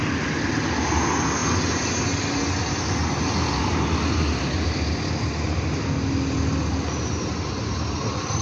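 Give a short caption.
City bus engine running as the bus drives around a roundabout and pulls away, over steady street traffic noise.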